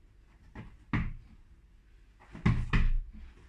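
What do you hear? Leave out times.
Knocks and clanks of a loaded barbell being unracked from a squat rack.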